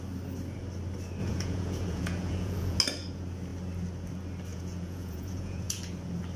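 Lumpia wrappers being handled on a plate: faint ticks and crinkles, a sharp click about two and a half seconds in and a smaller one about five and a half seconds in, over a steady low hum.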